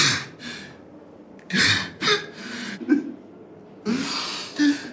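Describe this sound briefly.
A man crying hard: several sharp, gasping sobbing breaths, with a few short choked whimpers between them.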